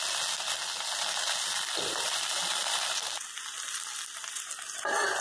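Sliced okra and onion sizzling in hot oil in a kadai while being stirred with a spatula, a steady hiss. About four and a half seconds in there is one sharp metallic clank as a steel lid is set on the pan.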